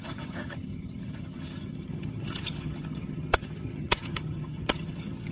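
Aluminium foil crinkling and tearing as a foil-wrapped roast chicken is cut open and unwrapped, with three sharp cracks in the second half, over a low steady rumble.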